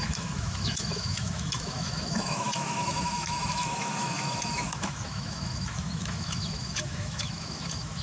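A person chewing food, with sharp wet lip-smacking clicks, over a short high chirp that repeats a little more than once a second. A longer buzzing tone with several pitches runs from about two and a half to four and a half seconds in.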